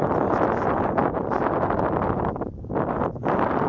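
Wind blowing across the microphone, a steady loud noise that eases briefly twice near the end.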